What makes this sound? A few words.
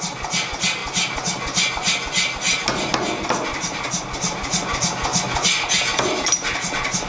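power hammer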